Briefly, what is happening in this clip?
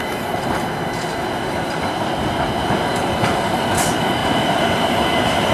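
Articulated light rail car passing on street-running jointed track.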